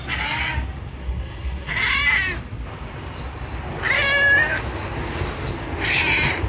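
A domestic cat meowing four times, about two seconds apart. Each meow is short and bends in pitch, and the third is the loudest.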